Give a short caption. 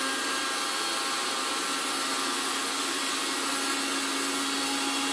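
Preethi mixer grinder running steadily with one constant motor tone, its steel jar grinding mint, coriander leaves, green chillies and ginger.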